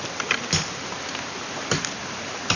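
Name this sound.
strikes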